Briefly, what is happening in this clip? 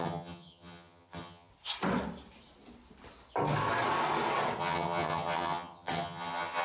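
A mason's straightedge being worked back and forth across fresh mortar render on a wall, a rasping scrape in quick sawing strokes. It comes in three long passes with short pauses between.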